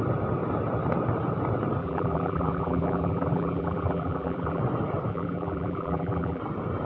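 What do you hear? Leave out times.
A scooter riding at a steady speed: its small engine running under an even rush of wind and tyre noise on the asphalt.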